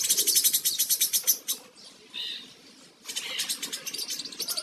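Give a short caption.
A flock of budgerigars chattering in several bursts of fast, rattling chatter, with a few clear whistled notes in the first burst.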